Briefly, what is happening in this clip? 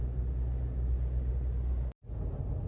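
Low, steady road and engine rumble inside a moving car's cabin, cut off abruptly a few times where clips are joined.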